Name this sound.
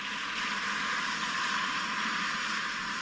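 jet engine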